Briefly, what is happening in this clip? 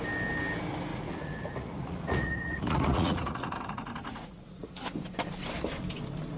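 Tram running, with a steady motor hum under the rolling noise.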